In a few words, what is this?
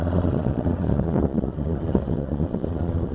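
motorcycle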